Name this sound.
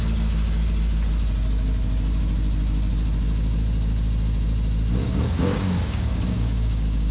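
car engine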